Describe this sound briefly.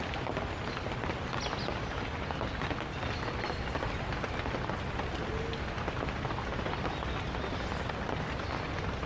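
Steady rain falling on foliage, with frequent sharp taps of drops striking leaves.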